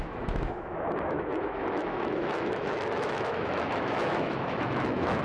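Two low booms from a pyrotechnic wall-of-fire explosion about half a second and half a second in. They give way to the growing jet noise of a B-1B Lancer's four turbofan engines passing low, crackling more and more as it nears.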